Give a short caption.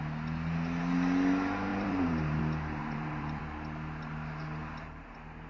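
Car engine heard from inside the cabin, pulling away and rising in pitch and loudness.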